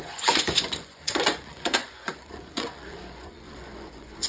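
Two Beyblade Burst spinning tops, Mirage Fafnir against a Luinor, battling in a plastic stadium. Sharp plastic clacks as they hit each other come about twice a second for the first two or three seconds. Then a steady low whir of a top spinning on the stadium floor, with one more clack near the end.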